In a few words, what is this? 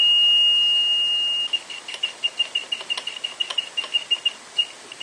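buzzer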